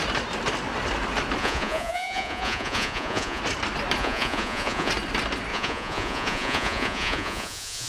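Narrow-gauge wooden passenger coaches rolling past close by, their wheels clattering and rattling steadily over the rails, with a brief rising whistle-like tone about two seconds in. Near the end the sound drops to a quieter hiss of steam from a small steam locomotive.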